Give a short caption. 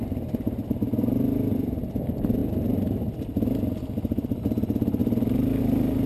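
Adventure motorcycle engine running while the bike is ridden over a gravel trail, recorded on the bike itself.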